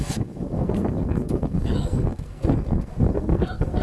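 A news transition swoosh ending within the first half-second, then wind and handling noise on an outdoor live microphone with scattered knocks and shuffling.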